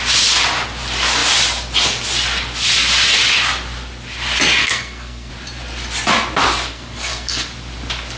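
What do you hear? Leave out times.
Irregular metallic clinks, knocks and scrapes of a wrench working the coarse screw-type leveling feet of a DoAll 14-inch surface grinder, over a low steady hum.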